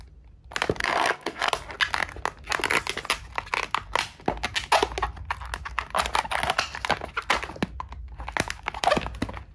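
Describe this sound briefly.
Latex modelling balloons being twisted and squeezed by hand: rubbery rubbing and crackling in bursts.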